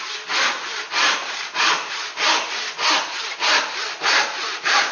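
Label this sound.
handsaw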